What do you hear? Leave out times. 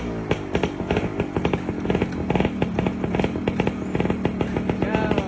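Small motorcycle engine running just after being started, a rapid, even putter of firing strokes.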